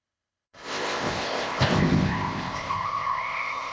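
Side-impact crash test of a Chevrolet HHR: a moving barrier slams into the car's side with a loud crunch about two seconds in. Tires squeal and scrub afterwards as the struck car is shoved sideways.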